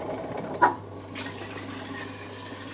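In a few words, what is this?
dishwasher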